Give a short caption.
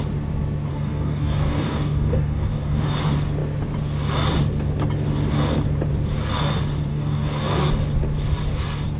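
Sailboat headsail sheet being hauled in hand over hand.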